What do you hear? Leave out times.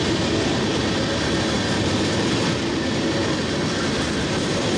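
A freight train of empty tank cars rolling past at speed, with a steady loud rumble of steel wheels on rail.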